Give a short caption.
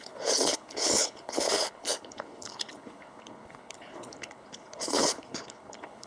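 A person slurping noodles in a thick sauce, about half a dozen loud, airy slurps, with soft wet chewing between them.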